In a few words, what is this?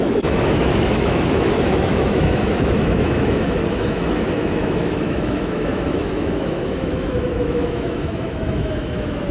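subway train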